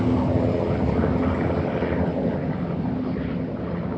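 Light helicopter flying low overhead: the steady rapid chop of its rotor over the engine's drone, growing slightly fainter.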